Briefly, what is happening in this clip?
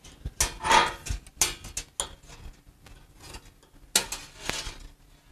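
Rustling and light clicks of electrical wires being handled and fitted at a valve actuator's terminal block, with a faint steady low hum underneath.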